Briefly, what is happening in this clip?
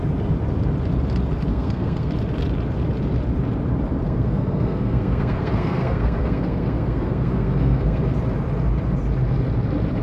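Automatic car wash heard from inside the car's cabin: a steady, dense rumble of water jets, foam applicators and wash machinery working over the body and windshield.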